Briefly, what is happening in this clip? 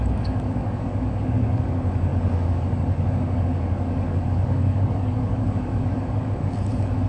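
Steady low hum and rumble, with a few faint clicks scattered through it.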